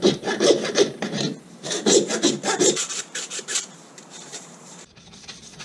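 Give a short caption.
Short pieces of PVC pipe being deburred by hand.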